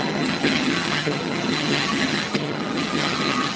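Steady, rough noise of a marching street procession: feet on the road, with crowd and traffic noise around it.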